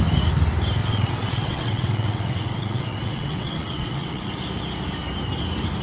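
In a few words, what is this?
bulldozer engine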